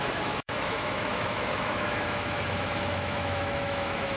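Fire engine's engine running steadily at the scene, a loud even hiss and drone with a thin whine that sinks slowly in pitch. The sound breaks off for an instant about half a second in.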